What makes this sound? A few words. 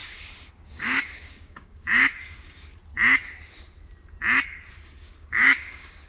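duck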